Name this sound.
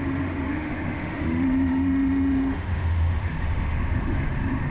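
motocross bikes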